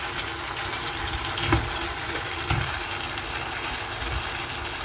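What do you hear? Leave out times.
Potatoes and chicken sizzling in a pot with little water on a gas burner, stirred with a wooden spoon. A steady frying hiss runs throughout.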